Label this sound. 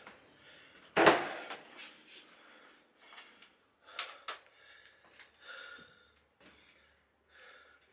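breathing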